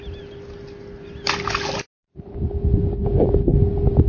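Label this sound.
wind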